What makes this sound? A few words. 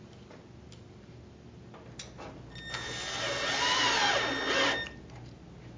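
drill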